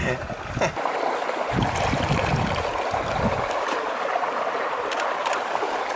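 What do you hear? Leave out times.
Shallow creek water flowing over rocks: a steady rushing and gurgling.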